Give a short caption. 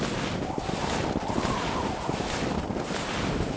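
A loud, steady rush of wind.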